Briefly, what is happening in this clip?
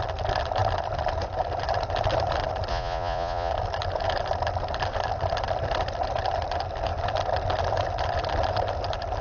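Trek Top Fuel 9.8 mountain bike rolling fast downhill over a loose gravel road: tyres crunching over stones and the bike rattling continuously.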